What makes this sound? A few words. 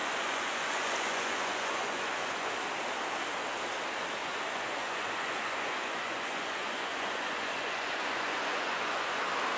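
jet engine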